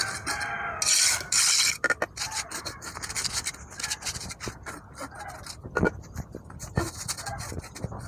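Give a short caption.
Steel tie wire being worked by hand with a small tool against a concrete beam and rebar: rasping scrapes and scattered sharp metallic clicks.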